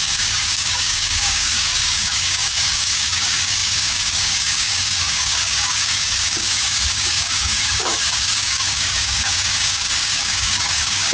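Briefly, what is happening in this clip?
Shredded vegetables sizzling steadily in oil in a stainless steel frying pan as they are stir-fried with a spatula. A few short clicks of the spatula against the pan stand out.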